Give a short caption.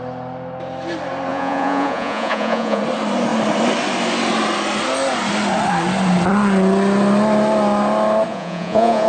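BMW E36 rally car's engine revving hard through the gears, its pitch climbing and dropping with each shift and growing louder as the car approaches.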